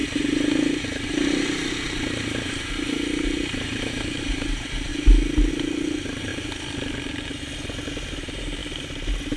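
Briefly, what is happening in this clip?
Quad bike engine running as it rides over a dirt track, its note rising and falling with the throttle.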